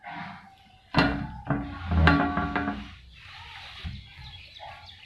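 English cocker spaniel puppies yapping and squealing as they play-fight: a cluster of sharp, high-pitched yaps about a second in lasting about two seconds, then fainter scuffling and whines.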